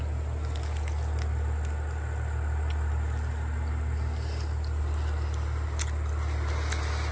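A motor running steadily with a low, even hum, with a few faint ticks over it.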